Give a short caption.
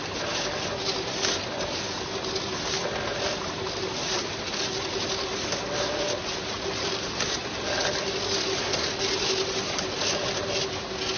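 Automatic bottle labeling machine running on a detergent bottle line: a steady motor hum under rapid, irregular clicking and clattering.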